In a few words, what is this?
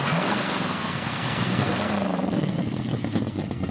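car engine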